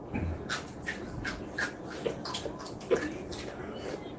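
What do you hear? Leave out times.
Children eating jjajangmyeon with chopsticks: noodles slurped and chewed.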